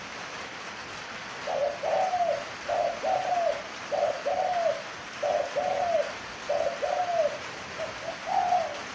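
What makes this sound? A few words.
dove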